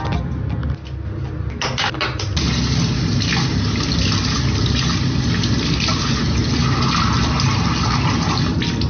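Water running steadily from a bathroom tap into a sink while the face is rinsed, after a few short knocks about two seconds in.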